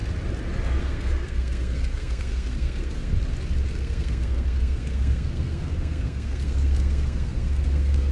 Gáldar, Gran Canaria, San Sebastian Square